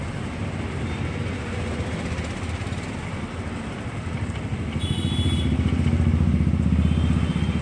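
A motor vehicle engine running close by in street traffic, a low pulsing rumble that grows louder from about four and a half seconds in and is loudest near the end.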